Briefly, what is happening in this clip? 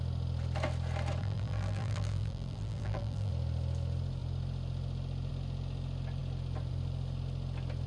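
CAT 303C CR mini excavator's diesel engine running steadily.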